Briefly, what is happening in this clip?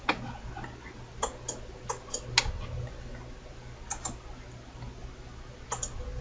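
Irregular clicks of a computer mouse and keyboard, one at a time and in small clusters, over a low steady hum.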